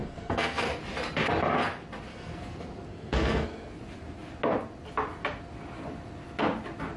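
Kitchen things being handled and set down on a wooden counter: a series of knocks and clatters of a cutting board, knife and lemons, the loudest a sharp thud about three seconds in.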